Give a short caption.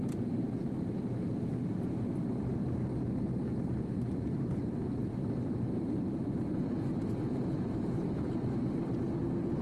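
Steady in-flight cabin noise of an Airbus A330-300: an even, low drone from its General Electric CF6 turbofan engines and the airflow over the fuselage, heard from a window seat.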